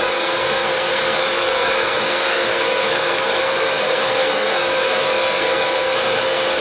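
Shapeoko CNC router's spindle and shop vacuum running together: a steady whine over a constant hiss.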